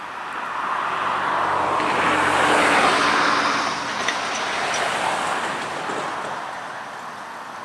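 A vehicle's engine and running noise swell to a peak about three seconds in, then fade away, like a vehicle passing by.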